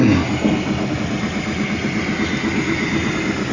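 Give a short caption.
Anet A8 3D printer running, with its stepper motors buzzing in short, quickly changing tones over a steady high whine.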